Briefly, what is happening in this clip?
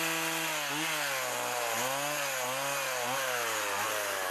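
Stihl MS170 small two-stroke chainsaw carving into a wooden post.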